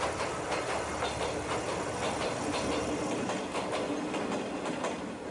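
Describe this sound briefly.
A two-car Mizuma Railway electric train running along the line, its wheels clicking over the rail joints.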